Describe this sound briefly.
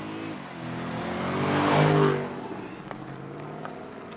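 Ferrari SF90 Stradale's twin-turbo V8 accelerating past.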